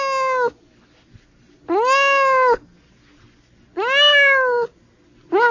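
Cat meowing over and over: drawn-out, high meows about two seconds apart, each rising and then falling slightly in pitch, the fourth starting near the end.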